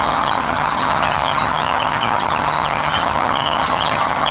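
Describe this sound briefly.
Outdoor ambience of small birds chirping over a steady hiss.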